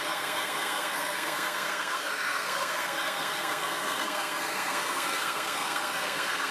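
Handheld gas torch burning steadily, preheating steel casting tongs before a pour. It starts suddenly and then holds at one even level.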